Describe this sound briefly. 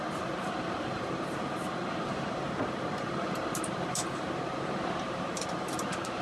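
Steady mechanical rumble of plant machinery around a condenser tube sheet.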